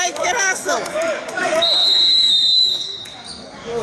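Basketball game in a gym: sneakers squeaking and voices on the court, then a referee's whistle about two seconds in, one steady shrill blast lasting over a second.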